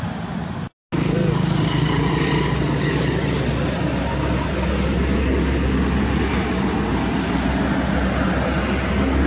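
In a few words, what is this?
vehicle engine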